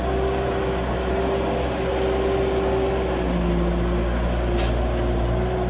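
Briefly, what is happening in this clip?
Bobcat skid-steer loader's engine running steadily while it works, its pitch shifting up and down a few times.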